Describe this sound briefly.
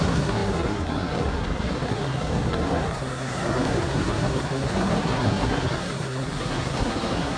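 Radio-controlled Extra 330L model plane's motor and propeller running in flight, heard from the cowl-mounted camera with heavy wind rush over the microphone. The pitch steps up and down several times with throttle changes through the manoeuvres.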